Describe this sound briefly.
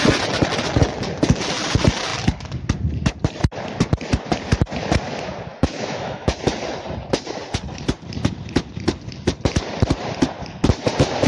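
Small Category 2 (F2) consumer fireworks going off: rapid launches and bangs with dense crackling bursts.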